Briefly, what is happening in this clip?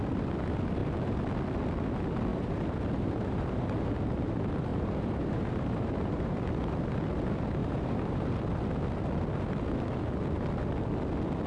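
Motorcycle cruising at steady highway speed, heard as a constant rush of wind buffeting the camera microphone with road and engine noise underneath.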